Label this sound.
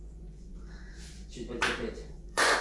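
hand slap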